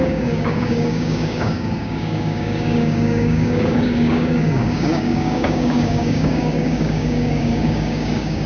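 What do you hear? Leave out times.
Sany SY200C hydraulic excavator's diesel engine running steadily under working load while the bucket digs into soil and rock, with a few sharp knocks scattered through.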